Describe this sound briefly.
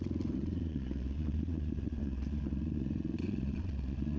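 Honda XR650 single-cylinder four-stroke dirt bike engine running as it is ridden, picked up close by a camera on its own handlebars.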